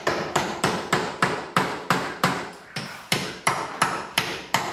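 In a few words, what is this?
hammer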